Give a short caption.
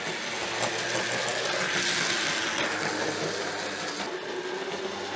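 Hornby OO gauge model goods train, a GWR 0-6-0 pannier tank locomotive hauling wagons, running steadily round the track: the small motor's hum together with the rattle of wheels on the rails.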